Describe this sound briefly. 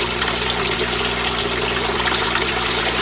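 Steady trickle of water running through a greenhouse aquaponics system, over a low steady hum.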